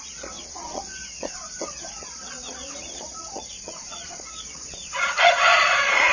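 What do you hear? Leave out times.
Australorp and Brahma chicks peeping in a rapid run of short, high chirps.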